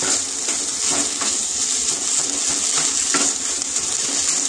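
Wooden spatula scraping and stirring a thick leaf paste in a non-stick karahi, with several scrapes about once a second over a steady sizzling hiss. The paste has cooked down almost dry and is pulling away from the pan.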